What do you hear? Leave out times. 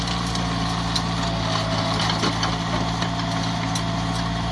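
MultiOne mini loader's engine running steadily.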